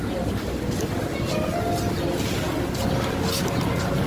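Open-air street ambience on a pedestrian path: faint voices of passers-by over a steady low rumble.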